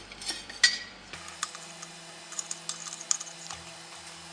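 Light, scattered metallic clicks and clinks of a steel plate held in tongs being shifted and pressed under a fly press's ball dishing tool, over a steady workshop hum.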